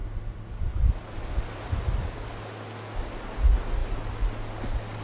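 Rushing water of shallow river rapids, with gusts of wind buffeting the microphone.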